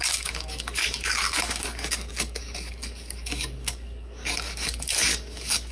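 Heat-resistant tape being peeled off a sublimation mug and the paper wrap pulled away: a run of short ripping and crinkling sounds, irregular and close.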